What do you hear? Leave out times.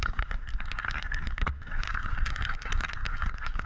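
Mountain bike descending a dirt trail, heard from a camera on the handlebars: wind rumbling on the microphone over the hiss of tyres on dirt, with frequent clicks and rattles from the bike as it hits bumps.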